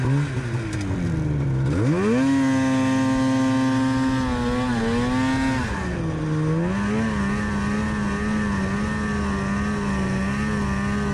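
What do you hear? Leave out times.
Polaris Pro RMK 800 snowmobile's two-stroke twin engine running under changing throttle, the revs falling away and climbing back again and again.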